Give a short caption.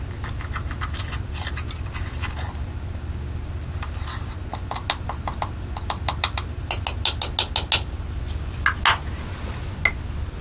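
A thin tool scraping and picking pressed eyeshadow out of its compact pan: faint gritty scratching.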